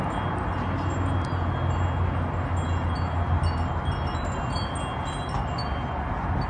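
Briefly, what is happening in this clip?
High, tinkling chime-like tones ringing on and off at the same few pitches over a steady low hum, with faint scattered clicks.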